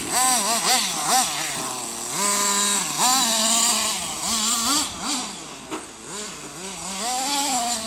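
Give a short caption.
Small glow-fuel engines of nitro RC buggies revving hard and easing off as the cars race around a dirt track, their high whine rising and falling over and over.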